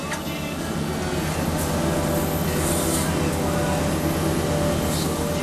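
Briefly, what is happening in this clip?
Heavy site machinery running steadily with a low, even pulse.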